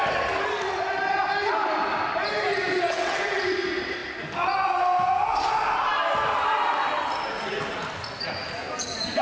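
A live basketball game in a gymnasium: the ball bouncing on the hardwood court, with players' indistinct voices calling out.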